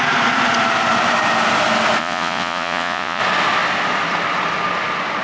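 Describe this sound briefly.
A heavy vehicle's engine running with a steady rumble and hiss that slowly fades away.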